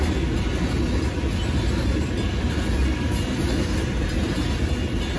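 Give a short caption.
Freight train of covered grain hopper cars rolling steadily past a grade crossing, steel wheels running on the rails.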